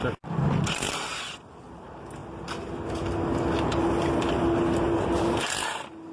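Kobalt cordless impact wrench firing in two short bursts, about half a second in and again near the end, as it breaks loose the intake-manifold bolts. A steady low hum builds in the background between the bursts.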